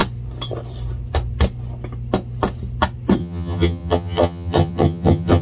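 Hammer tapping lightly and rapidly on the threaded nails of a boot sole, about three sharp taps a second, knocking the nails out through the bottom, over a low steady hum.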